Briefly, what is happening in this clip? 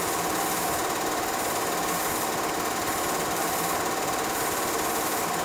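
Film projector running: a steady mechanical whirr and clatter of the motor and film transport.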